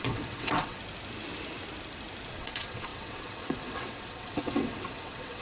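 A few sharp clicks and light rattles of alligator-clip test leads being handled and unclipped from a diode, the loudest click a little over half a second in.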